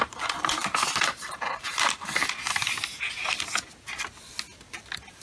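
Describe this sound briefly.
A sheet of wrapping paper folded and creased by hand: crisp rustling and crackling as the paper is lifted, bent and pressed flat.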